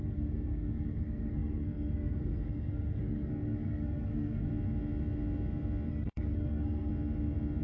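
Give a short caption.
Jet airliner engines at takeoff power heard from inside the cabin: a loud, steady roar with a deep rumble and several steady whining tones over it as the plane lifts off and climbs.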